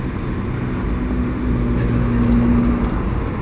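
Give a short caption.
Street traffic.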